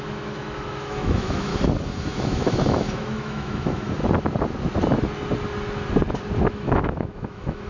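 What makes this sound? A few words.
heavy machinery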